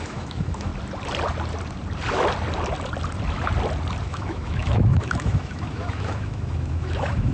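Lakeshore ambience: small waves lapping and wind on the microphone over a low steady hum, with a dull thump about four and a half seconds in.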